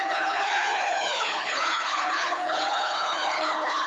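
Many boys' and men's voices chanting together loudly in one long, drawn-out unison call, the congregation's chanted response between units of Tarawih prayer.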